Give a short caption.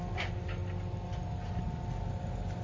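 Dodge Charger's V8 engine idling steadily.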